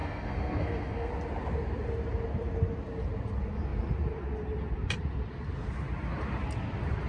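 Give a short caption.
Wind buffeting the microphone on a seashore, a steady noisy rumble.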